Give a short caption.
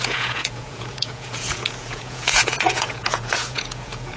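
Close-miked eating: a paper burger wrapper crinkling while a fried chicken burger is bitten and chewed. There are scattered small crackles.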